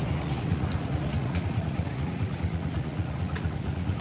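Steady low rumble of an engine running, with a fast pulsing beat.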